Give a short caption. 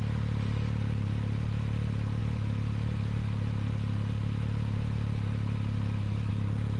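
Triumph Speed Triple 1200 RS's inline three-cylinder engine idling steadily through a newly fitted SC Project CRT twin-outlet muffler, heard close to the outlets. It reads 91–93 decibels at idle.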